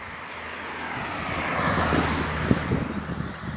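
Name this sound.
car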